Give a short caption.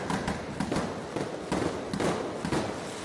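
New Year's Eve fireworks and firecrackers going off nonstop.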